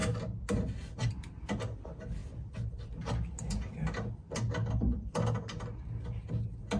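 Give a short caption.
Metal spanner clicking and scraping against a brass pump isolating valve as it is turned shut, with irregular small clicks and knocks and rubbing handling noise throughout.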